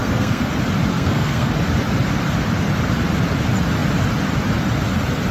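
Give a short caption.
Steady low rushing rumble of water pouring over a waterfall, holding at an even level.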